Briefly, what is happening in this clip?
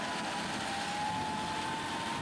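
John Deere 6140R tractor's six-cylinder diesel engine working hard under load as it pulls a five-furrow plough through heavy wet soil, with a steady whine over the engine note. The sound changes abruptly at several cuts between shots.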